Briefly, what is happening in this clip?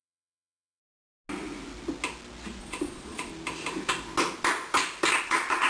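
Hand clapping by a few people, starting after a brief silence.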